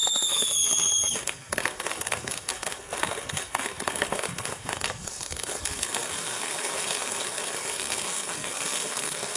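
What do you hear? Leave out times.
Top Gun TG4226 Soda Fountain, a 500-gram fountain firework, burning with a steady hiss and dense crackling.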